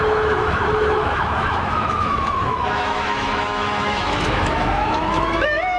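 Fire truck sirens in a parade. One siren winds down in a long falling tone, then another starts up with a rising wail that breaks into a fast yelp near the end. Short steady lower tones sound a few times early on.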